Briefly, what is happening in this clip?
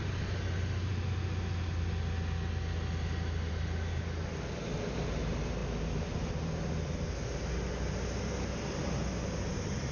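Piston engine and propeller of an aerobatic biplane, heard from the open cockpit over the rush of wind, running loud and steady. The engine note shifts up and down several times as power changes through the manoeuvres.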